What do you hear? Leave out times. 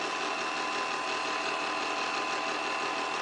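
8mm film projector running steadily, its mechanism whirring and chattering evenly with a constant whine over it.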